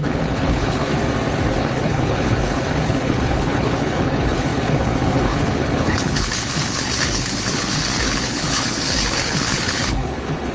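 Electric arc welder tacking a steel pipe to the kart frame: a crackling hiss that starts about five and a half seconds in and cuts off about four seconds later, over a steady background noise.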